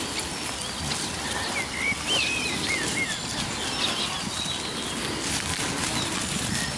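Footfalls of young alpacas galloping over grass, as scattered soft thuds and clicks that come thickest and loudest about five and a half seconds in as the crias run close by. Birds chirp in the background.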